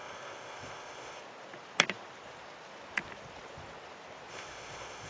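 Steady rushing noise broken by a few sharp clicks, the loudest about two seconds in.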